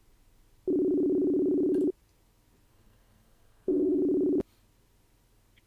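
Video-call app's outgoing ringing tone while the call connects: a steady beep of two notes sounded together, lasting just over a second, then about two seconds later a second, shorter beep that cuts off.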